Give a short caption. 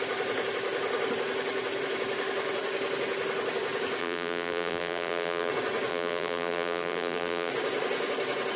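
Portable line boring machine running steadily, its drive turning the boring bar in the welded-up cast-iron bearing bore of a windmill gear head. A steady mechanical hum.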